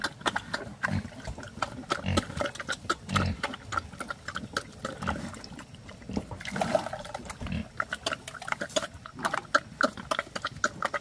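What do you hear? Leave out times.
Wild boar and piglets grunting.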